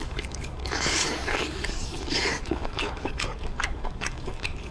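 Close-miked mouth sounds of biting and chewing sauced whole octopus: wet chewing for the first couple of seconds, then a quick run of short, sharp sticky clicks and smacks.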